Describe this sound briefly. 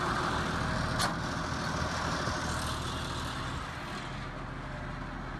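Dresser 530 wheel loader's diesel engine idling steadily, with a few sharp knocks over the first two-thirds.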